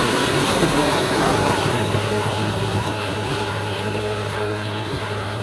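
New Holland 640 tractor's diesel engine running steadily under load while pulling a 13-tine cultivator through the soil, growing slowly fainter as the tractor moves away.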